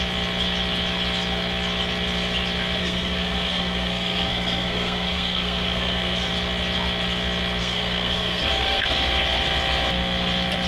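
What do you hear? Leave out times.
Steady hum of aquarium pumps with running water, holding a few fixed tones.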